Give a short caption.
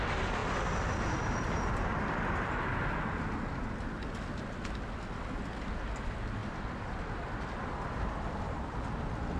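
Road traffic passing on the adjacent road, heard as a continuous noise over a steady low rumble of wind on the microphone of a moving bicycle.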